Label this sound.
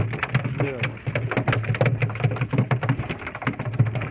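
fish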